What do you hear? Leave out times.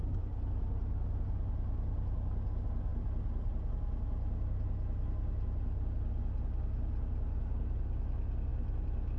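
Diesel engine of a 1992 Ford LTL9000 dump truck idling steadily, heard from inside the cab.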